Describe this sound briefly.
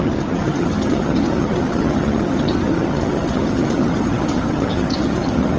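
Oil sizzling steadily around a chicken kabab patty shallow-frying on a flat tawa, with small crackles and spits now and then.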